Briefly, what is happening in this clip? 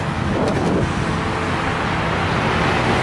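Freeway traffic passing close by: a steady, even rush of road noise.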